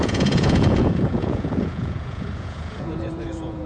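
Jackhammer rattling in a loud rapid burst of about a second near the start. A steady single tone sounds through the last second.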